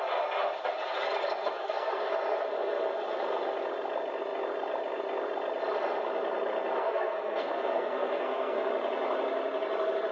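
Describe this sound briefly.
On30 narrow-gauge model train, a Galloping Goose-style motor railcar pulling a boxcar, running along the layout's track with a steady mechanical running noise from its motor and wheels.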